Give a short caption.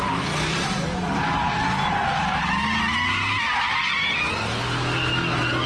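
Nissan Silvia S15 drift car sliding sideways through the corners, its engine revving up and down with the throttle over the steady noise of the rear tyres skidding.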